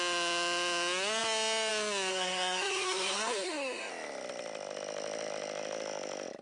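RedMax GZ5000 chainsaw's two-stroke engine running at full throttle as it cuts through a log, its pitch dipping and recovering about a second in. About three and a half seconds in it comes off the throttle and the pitch falls quickly to a low idle. The sound then cuts off abruptly near the end.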